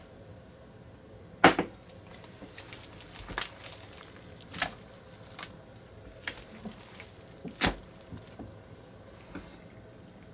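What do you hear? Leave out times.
Clear slime full of Orbeez water beads being patted, stretched and lifted by hand: irregular wet clicks and squishes, a few of them sharper and louder.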